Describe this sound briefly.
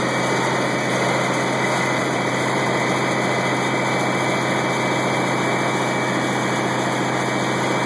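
Caterpillar 3412 V12 diesel generator engine running steadily at a constant speed, just under the speed for 60 Hz output while its governor is being adjusted.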